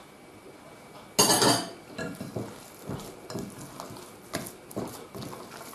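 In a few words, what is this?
spoon and dough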